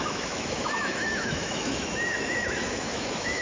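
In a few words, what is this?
bird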